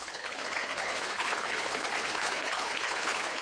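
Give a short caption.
Audience applauding.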